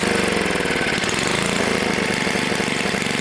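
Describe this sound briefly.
Tecumseh HS40 4 hp single-cylinder engine sputtering in uneven bursts.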